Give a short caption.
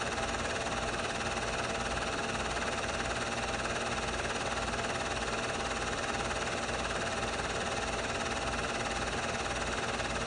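Super 8 film projector running: a steady motor whir with a fast, even mechanical flutter from the film transport, unchanging throughout.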